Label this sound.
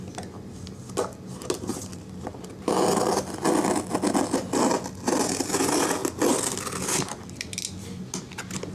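box cutter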